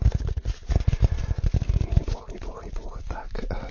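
Close, unintelligible whispering right into a studio microphone, with soft low thumps and rubbing from the mic being touched or breathed on.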